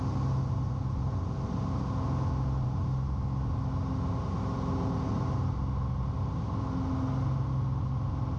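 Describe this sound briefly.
Piper Saratoga's six-cylinder piston engine and propeller at full takeoff power, heard from inside the cockpit. It holds a steady drone with an even low hum through the takeoff roll, lift-off and initial climb.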